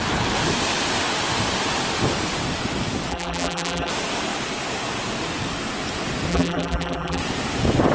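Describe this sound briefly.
Ocean surf breaking and washing ashore in a steady rush.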